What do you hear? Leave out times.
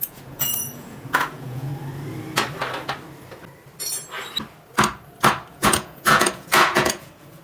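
Sharp metal-on-metal knocks and clinks as a fork tube with a steel collar is tapped down into a Honda CG125 front fork slider while the oil seal's lock is fitted.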